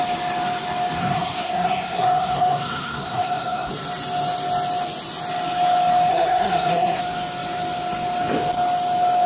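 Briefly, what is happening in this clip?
Plastic corrugated pipe extrusion line running: a steady machine hum carrying a constant whine.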